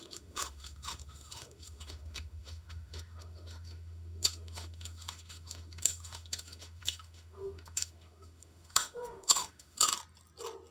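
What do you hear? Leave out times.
Close-miked chewing of raw baby carrot.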